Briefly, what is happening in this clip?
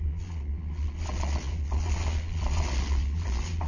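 Paint roller rubbing over a wall in quick, repeated strokes, over a steady low hum.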